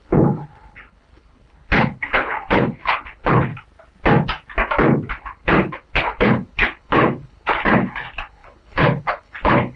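Cooper's hatchet chopping into a green oak barrel stave: a single blow, then from about two seconds in a steady run of sharp chopping strikes, roughly two a second. The cooper is hewing away the soft sapwood and heartwood so that only the hard heartwood of the stave remains.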